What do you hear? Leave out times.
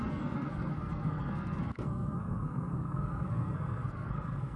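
Boeing 737-800's CFM56-7B turbofan engines at takeoff power as the jet climbs out and banks away.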